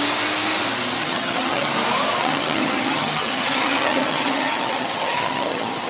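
Low-loader truck and street noise played back at four times speed: a steady hissing rush with wavering pitched tones, and one sharp click near the end.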